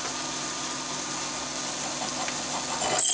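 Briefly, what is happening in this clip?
Chinese mini lathe drilling hard steel with a large HSS twist drill, running steadily with a high squeal.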